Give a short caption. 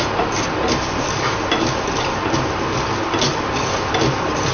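Wooden spatula stirring mustard and fenugreek seeds as they dry-roast in a non-stick frying pan: a steady scraping rustle of seeds with many scattered small clicks.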